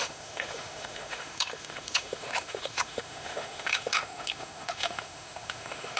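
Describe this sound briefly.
Close-up wet eating sounds: lip smacks and sticky chewing clicks from gnawing soft, gelatinous boiled cow foot.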